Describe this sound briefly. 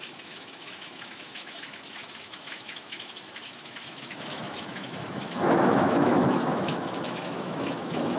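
Steady rain falling.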